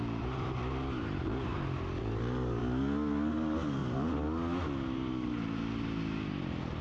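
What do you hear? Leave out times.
Husqvarna FC350 four-stroke single-cylinder motocross bike engine heard from on the bike, revving up and falling back again and again as the rider accelerates, shifts and slows for corners around the track.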